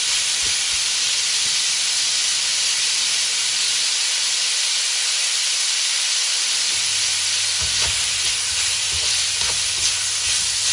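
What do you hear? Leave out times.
Pork belly searing in hot oil in a wok, a steady high sizzle.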